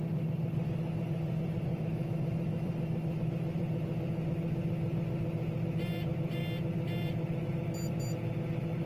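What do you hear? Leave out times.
Combine harvester running steadily, heard from inside the cab, with an even engine-and-machinery drone while it unloads grain through its auger.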